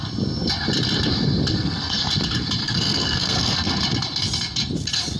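Electric RC scale crawler (HBP RGT 86100) driving slowly over dirt: its motor and gearbox whine comes and goes with the throttle, over a steady low rumble from the tyres and chassis.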